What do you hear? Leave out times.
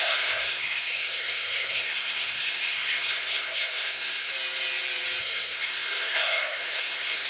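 Electric angle grinder running at speed as its disc grinds a wooden knife handle, its whine sagging in pitch each time the disc bites into the wood.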